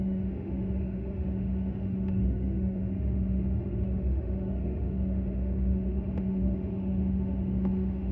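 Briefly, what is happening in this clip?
Cabin noise of a CRJ-200 regional jet taxiing: its two rear-mounted GE CF34 turbofans at idle give a steady hum over a low rumble from the ground roll.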